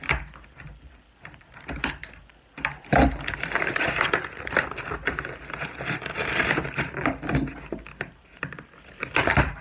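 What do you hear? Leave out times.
Clear plastic doll packaging crinkling and rustling as it is handled and the doll is cut loose from its tray. Scattered sharp clicks and knocks run through it, with a few louder ones.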